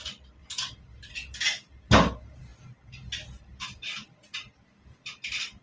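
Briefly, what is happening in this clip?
Hand-peeling vegetables.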